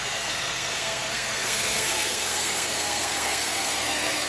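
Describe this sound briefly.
Sawmill band saw ripping lengthwise through a large old teak log.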